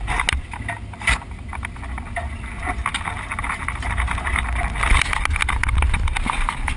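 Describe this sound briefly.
Open Toyota Land Cruiser driving over a rough bush track: a low engine rumble under irregular rattles and knocks from the body and fittings as it jolts along.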